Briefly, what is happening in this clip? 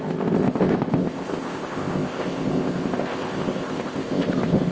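Wind buffeting the microphone on a fast downhill bike ride: a steady low rushing rumble, broken by a few short knocks.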